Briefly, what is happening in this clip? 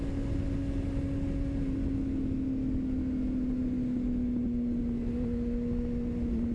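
2009 Honda CBR600RR's inline-four engine with a Leo Vince exhaust, running steadily at cruising revs over a rush of wind noise.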